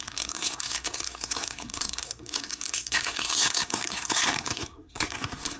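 Foil wrapper of a Topps baseball card pack crinkling and tearing as it is ripped open by hand, a dense crackle that dies down about five seconds in.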